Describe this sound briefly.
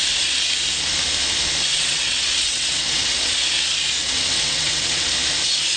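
Belt grinder running with an old 36-grit belt, grinding the bevel into a forged steel blade: a steady, loud hiss of coarse abrasive on steel over the steady hum of the grinder's motor.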